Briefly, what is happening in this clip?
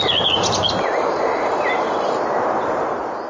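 Birds calling.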